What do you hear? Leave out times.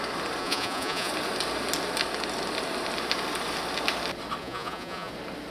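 Light, irregular clicks and taps of a knife on a wooden cutting board as cheese slices are cut into strips, over a steady hiss.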